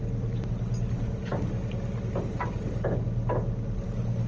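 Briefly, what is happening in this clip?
A fishing boat's engine running steadily at idle, a low even hum with a faint pulse, with scattered short clicks and knocks on deck.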